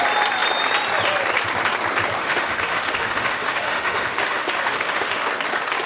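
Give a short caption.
Audience applauding steadily after a brass band piece.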